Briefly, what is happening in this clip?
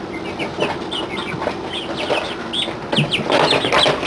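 A brooder full of 40-day-old chicks peeping and chirping without a break. At a few points there are louder stretches of calling and scuffling, with wings flapping.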